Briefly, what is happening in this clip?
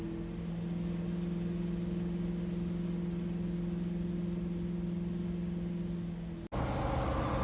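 Old Chevrolet C10 pickup cruising at highway speed, heard from inside the cab: a steady engine drone over tyre and wind noise. The drone shifts abruptly several times.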